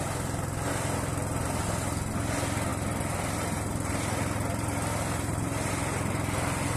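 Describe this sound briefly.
Small single-cylinder petrol engine on a log splitter running steadily at a constant speed.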